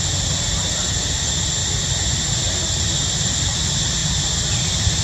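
Steady, unbroken high-pitched insect drone, over a constant low rumble.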